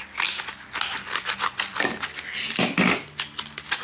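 Scissors snipping through a plastic blister pack of paint markers, with the stiff plastic packaging crackling and rustling as it is cut and pulled apart by hand.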